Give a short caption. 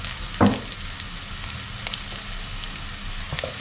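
Sliced onion and ginger sizzling in oil in an amber glass pot, stirred with a wooden spoon that scrapes and now and then knocks sharply against the pot. Through the steady sizzle come scattered clicks and a few louder knocks.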